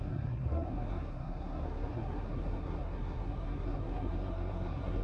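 Yamaha New Vixion Lightning's single-cylinder engine running steadily as the motorcycle rides along, heard from on board. The engine note changes once, about a second in, then holds steady.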